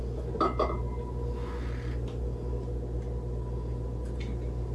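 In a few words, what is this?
measuring cup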